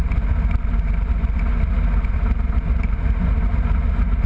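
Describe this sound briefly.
A fishing boat's outboard motor running at speed, with heavy wind rumble on the microphone and water rushing past the hull.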